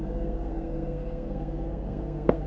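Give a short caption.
Kubota U35-4 mini excavator's diesel engine running steadily while the arm and bucket work the soil.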